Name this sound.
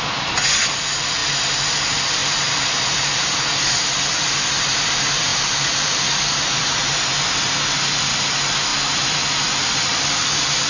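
plasma cutter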